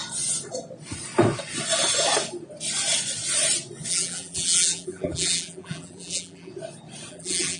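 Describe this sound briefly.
Pencil sketching on paper.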